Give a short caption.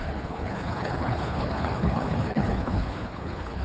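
City street traffic.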